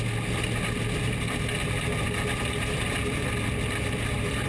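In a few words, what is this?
race car engine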